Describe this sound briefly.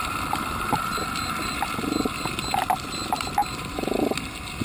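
Underwater ambience: scattered sharp clicks and pops over a low hiss.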